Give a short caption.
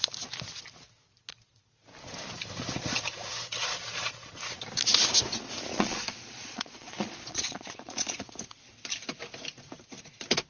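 Irregular clicks, rubs and rustles from a handheld camera being moved about a car's interior.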